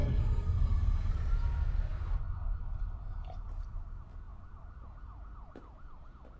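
Low city rumble with a siren wailing over and over, fading away. Near the end comes one sharp clink of a glass tumbler.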